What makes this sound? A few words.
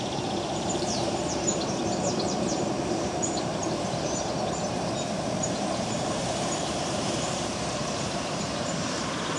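tram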